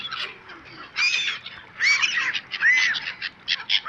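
Gulls calling in short, high, harsh bursts, about a second in, around two seconds in and again near three seconds, one call rising and falling in pitch.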